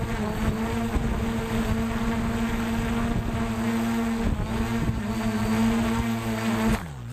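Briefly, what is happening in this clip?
Quadcopter's electric motors and propellers whining steadily, heard close up from the drone's own camera. The pitch dips and surges again and again as the motors work against high wind.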